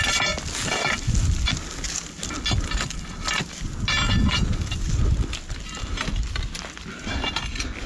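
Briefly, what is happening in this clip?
Steel crowbar levering and scraping against rock.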